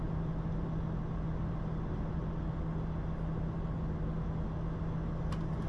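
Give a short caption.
Road train's diesel engine idling, heard from the cab.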